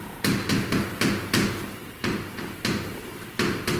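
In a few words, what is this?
knocks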